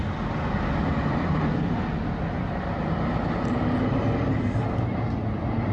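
Low, steady rumble of a vehicle engine with faint droning tones, swelling slightly near the end.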